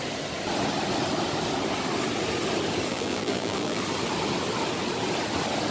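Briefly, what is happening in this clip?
Waterfall pouring over boulders into a rock pool.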